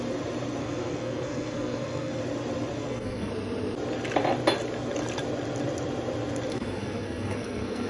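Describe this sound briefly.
Steady kitchen hum and hiss over a pan of gravy cooking on a gas stove.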